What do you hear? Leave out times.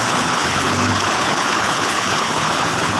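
Heavy typhoon rain pouring steadily onto wet pavement and a petrol-station canopy.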